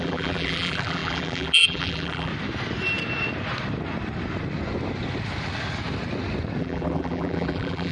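Small motorcycle running at riding speed, its engine and road noise heard steadily from the rider's seat. A short sharp sound stands out about one and a half seconds in.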